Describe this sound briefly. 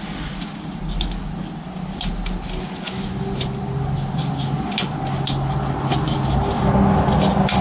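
Light clicks and taps of a plastic diesel fuel filter housing being handled and turned over in the hands while its O-rings are changed.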